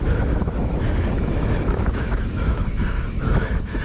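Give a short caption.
Mountain bike descending rough dirt singletrack: a steady low rumble of wind on the microphone mixed with tyres rolling over dirt, rocks and roots and the bike rattling.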